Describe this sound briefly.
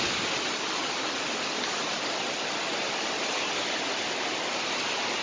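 Waterfall rushing: a steady, even rush of falling water that swells slightly a few times.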